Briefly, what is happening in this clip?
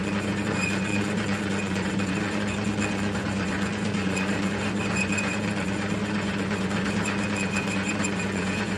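Metal lathe running, with a boring bar cutting inside the bore of a steel roller to take off high spots left when welding shrank the bore. It makes a steady machine hum with a thin high tone over it.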